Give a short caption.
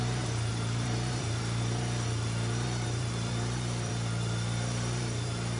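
Wood-Mizer LT40HD portable sawmill's gas engine running steadily with a throbbing drone.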